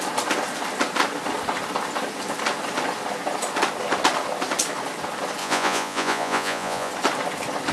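Heavy rain falling: a steady hiss with irregular sharp taps of drops striking hard surfaces.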